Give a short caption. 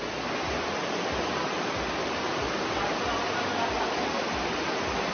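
The Aare river rushing through its gorge.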